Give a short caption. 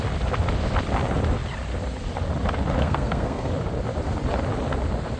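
Steady low rumble of a tour boat under way, with wind buffeting the microphone and water rushing past the hull.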